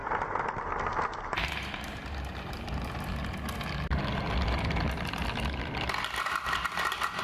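Marbles rolling and clicking down a curved plastic marble-run track, then, after an abrupt change about one and a half seconds in, rolling and knocking through the curved pockets of a wooden wave track, with a steady rolling rumble under many small clicks.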